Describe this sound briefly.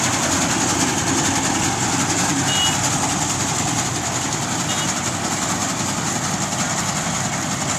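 Tracked combine harvester running steadily while cutting and threshing standing rice: a continuous loud mechanical din with a steady high hiss.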